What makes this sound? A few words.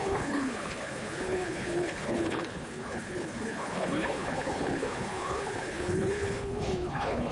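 steam locomotive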